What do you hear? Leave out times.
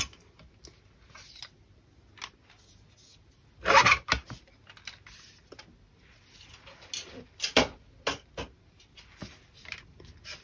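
Sliding paper trimmer cutting strips of cardstock, among scattered clicks and rustles of paper being positioned.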